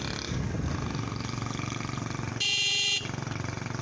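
Vehicle engine running steadily, with one loud horn blast about two and a half seconds in, lasting about half a second.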